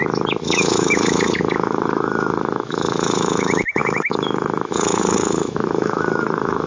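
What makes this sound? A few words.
cat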